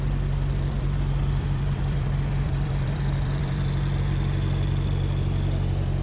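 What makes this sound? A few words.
diesel engine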